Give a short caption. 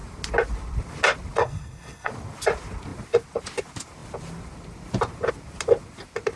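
Strips of raw fat laid one by one onto the bottom of an empty aluminium pot.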